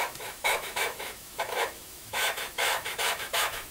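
Sharpie marker tip scratching on paper in a quick run of short zigzag strokes, faint, with a brief pause a little before halfway.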